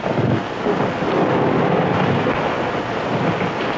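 Rumble and hiss of an old film soundtrack, swelling a little in the middle, with a couple of faint clicks.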